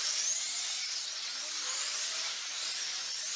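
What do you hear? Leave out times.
Several 1/24-scale GTP slot cars racing, their small electric motors whining high and overlapping, each pitch rising and falling as the cars accelerate down the straights and brake into the corners.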